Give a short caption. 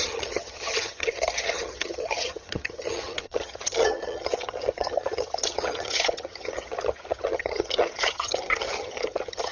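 Close-miked eating sounds: noodles drawn into the mouth and chewed wetly, and crispy fried chicken nuggets bitten with sharp crunches, in a dense run of clicks and crunches.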